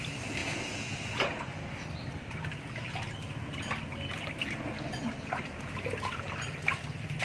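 Water trickling and dripping off a wet dog's coat as it is rinsed by hand, with scattered small splashes and drips.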